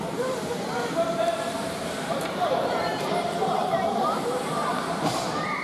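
Many overlapping voices at an ice hockey rink: spectators and players talking and calling out, none clear enough to follow.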